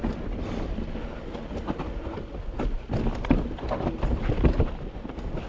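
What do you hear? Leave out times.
Mountain bike riding down a rough, muddy singletrack: tyres on dirt and a constant rattle of chain and frame over the bumps.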